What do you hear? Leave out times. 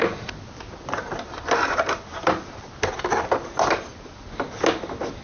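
Soft, scattered plastic clicks and rubbing as a refrigerator's plastic water line and wire harness are handled and pressed into plastic retainers inside the dispenser housing.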